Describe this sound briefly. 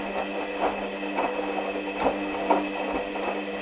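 Hoover Dynamic front-loading washing machine turning its drum during a rinse: a steady motor hum and whine, with the laundry and rinse water sloshing and splashing irregularly as they tumble.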